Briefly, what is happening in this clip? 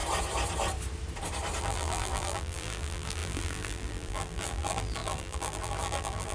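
Fine steel nib of a Faber-Castell Grip fountain pen scratching across paper as it draws loops and writes, a steady rasp broken by brief pauses between strokes. The scratch is the sign of a rough, scratchy nib.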